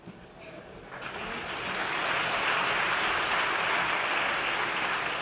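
Audience applause that starts a little over half a second in after the choir's last note has died away, swells and then holds steady.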